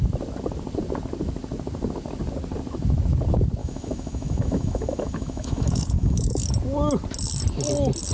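Small spinning reel being cranked, its gears and mechanism running as the line is wound in, over a steady low rumble.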